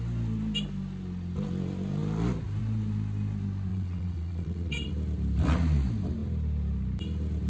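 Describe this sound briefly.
Motorcycle engine running through a loud raw, unsilenced exhaust while riding at low speed, the revs rising and falling with throttle and gear changes, with a few short sharp cracks now and then.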